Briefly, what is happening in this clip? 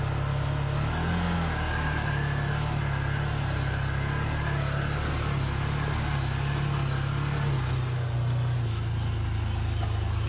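Side-by-side UTV engine running at low, steady revs as the machine crawls along a rough, rutted trail.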